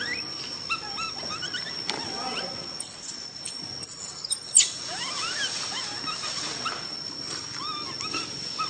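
Two loud, very high-pitched squeals a little after two and a half and three and a half seconds in, over many faint, quick chirping calls and a steady high whine.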